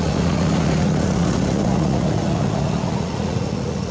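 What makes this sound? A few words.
engine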